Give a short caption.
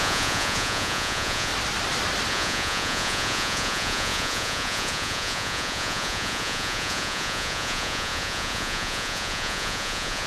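Steady rain falling, an even hiss.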